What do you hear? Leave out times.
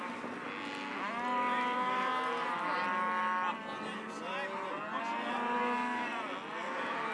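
A large herd of cattle mooing, many calls overlapping one another without a break.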